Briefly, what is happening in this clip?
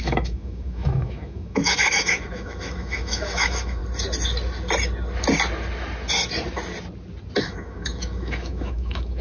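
Eating sounds: a metal fork clinking and scraping on a ceramic plate as hot potato is cut and taken up, several sharp clinks among them, with soft rustling and chewing in between.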